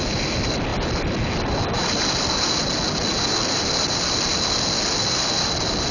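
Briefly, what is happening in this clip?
Street luge urethane wheels rolling fast on asphalt, with wind rushing past: a steady rough roar.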